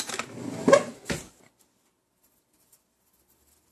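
A few spoken words and one sharp click in the first second and a half, then the sound cuts out to dead silence.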